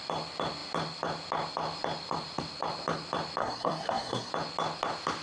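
The base of a glass bottle pounding raw snake meat and bones on a chopping board, about three steady strikes a second, crushing the hard bones to a paste.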